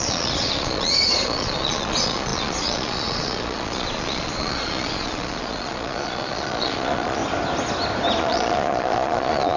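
Small birds chirping and twittering, then from about two-thirds of the way in a distant Ichibata Electric Railway train running along the line, growing louder with a steady hum.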